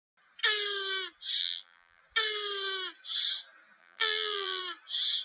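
A turtle call used as the animal's sound: three times, a short falling wail-like cry followed by a quick hiss, about two seconds apart.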